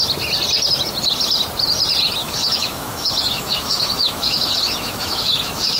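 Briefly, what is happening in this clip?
Small birds chirping continuously in the background.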